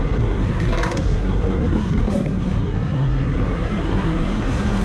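Motorcycle engine running steadily while riding along, with wind noise over the microphone.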